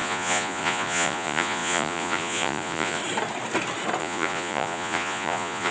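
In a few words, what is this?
printing press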